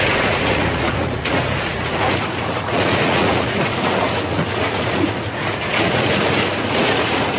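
Bare feet treading and scuffing over damp soil as it is levelled, a continuous rustling scrape with a louder scuff about three seconds in.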